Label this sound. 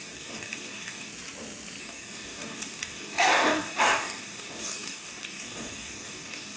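frying pan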